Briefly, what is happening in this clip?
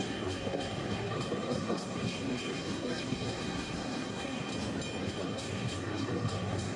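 Loaded coal train rolling past, the freight cars' wheels clicking rapidly over the rails with a steady high-pitched squeal.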